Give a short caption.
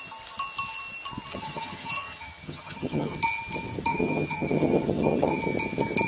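Bells on a grazing flock of sheep ringing steadily, with sheep bleating.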